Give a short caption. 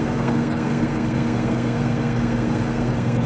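A small liquid-circulation pump and an ultrasonic cleaning bath run together, giving a steady hum with a hiss over it as water circulates through the tank.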